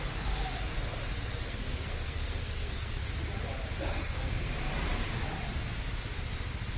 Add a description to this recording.
Rainy Day, At the hospital gate, Between incoming and outgoing person, Vehicle sound, Binaural recordings, Zoom H4n+ Soundman OKM II